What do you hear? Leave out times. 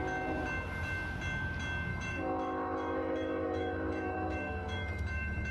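Union Pacific ES44DC locomotive's multi-chime horn sounding a series of long and short blasts for the grade crossing.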